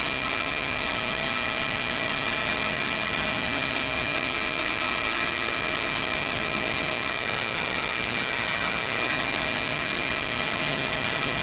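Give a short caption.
450-class RC helicopter's electric motor and gear train whining at a steady pitch, heard loud and close from a camera on the helicopter itself. Beneath the whine a lower tone keeps rising and falling as the helicopter is thrown through aerobatic manoeuvres.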